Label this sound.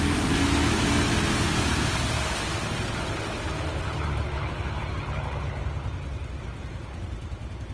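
UTV engine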